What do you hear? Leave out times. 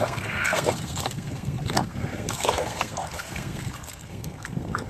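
Wind rumbling on the microphone.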